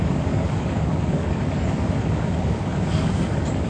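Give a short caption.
A sailboat's auxiliary engine running steadily while the boat is under way, a continuous low drone heard from the cockpit.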